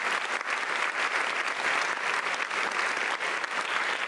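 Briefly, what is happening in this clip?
Audience applauding.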